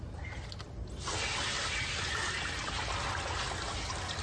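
Garden hose spray nozzle starting about a second in and then spraying water steadily onto water hyacinth plants, rinsing them over a tub of water.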